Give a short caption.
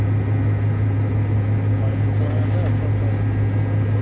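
Steady cabin drone of a McDonnell Douglas MD-88 moving on the ground after landing, its rear-mounted JT8D engines running at idle, with a deep constant hum under an even rushing noise.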